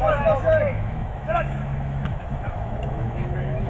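Voices of players and onlookers calling out during a play in an outdoor football game, over a steady low hum.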